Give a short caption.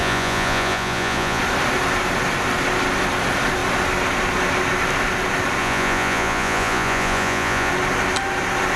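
Bus engine and road noise heard from inside the driver's cab while cruising, a steady drone with a low engine hum.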